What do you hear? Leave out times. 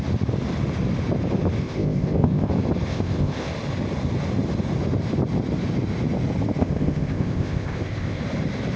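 Rough sea surf breaking and washing up a pebble beach, with wind buffeting the microphone.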